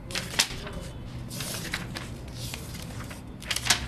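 Paper rustling as the pages of a thick textbook are turned, in several short swishes and flaps.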